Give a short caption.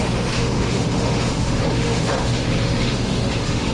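Tap water running into a ceramic washbasin while hands are rubbed and rinsed under the stream, with small splashes, over a steady low hum.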